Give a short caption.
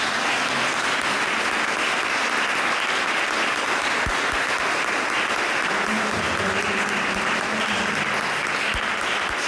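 Audience applauding.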